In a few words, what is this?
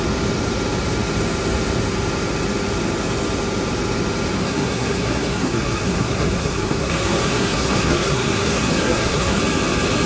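trimming machine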